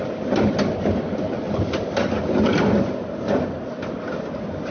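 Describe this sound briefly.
Plastic front panel of a Daikin split air conditioner's indoor unit being handled and lifted open: scattered clicks and knocks.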